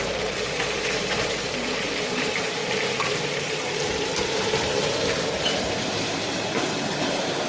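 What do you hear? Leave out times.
Food sizzling as it fries in a pan.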